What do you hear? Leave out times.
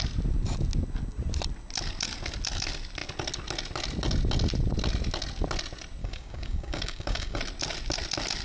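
Paintball markers firing: many sharp pops, some single and some in quick strings of several shots, over a low rushing noise.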